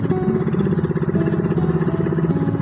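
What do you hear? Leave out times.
Small engine of a motorized bamboo outrigger boat running steadily, with a fast, even pulse.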